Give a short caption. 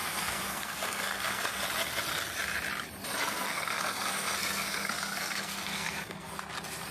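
Plastic toy police jeep pushed by hand along a concrete wall ledge.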